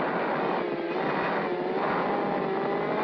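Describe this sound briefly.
Onboard audio of a mini quadcopter's four Emax RS2205 2300kv brushless motors and propellers whining in flight, the pitch swooping up and down repeatedly with throttle changes, over a steady rush of wind and prop wash.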